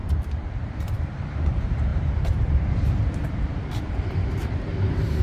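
Steady low outdoor rumble with a few faint clicks. A faint droning hum comes up near the end.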